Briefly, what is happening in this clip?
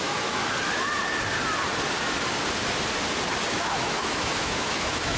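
Waterfall pouring into a plunge pool: a steady, even rush of falling and splashing water.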